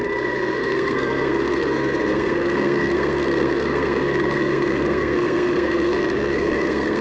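Honda CL175's small air-cooled parallel-twin engine idling steadily.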